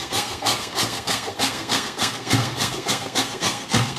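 Raw potato being grated on a stainless-steel grater: faint rasping strokes in a steady rhythm of about three a second.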